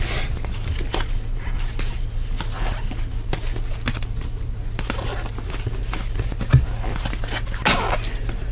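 Trading cards sliding and flicking against each other as a stack is thumbed through by gloved hands: soft scraping with many small clicks, and two sharper snaps in the second half, over a steady low hum.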